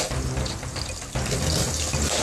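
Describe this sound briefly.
Kitchen knife slicing an onion on a cutting board.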